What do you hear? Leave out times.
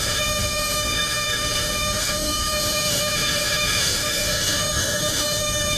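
Handheld electric micro-drilling pen running steadily with a whine, its needle bit grinding through the layers of a phone's CPU chip for recovery. The pitch sags slightly.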